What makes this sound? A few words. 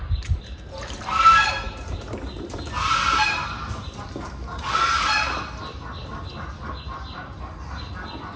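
animal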